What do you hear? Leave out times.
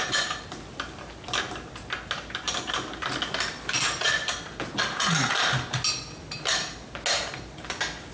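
Chinese Type 56 SKS carbine being handled and put back together: repeated sharp metallic clicks and clacks of its steel action parts.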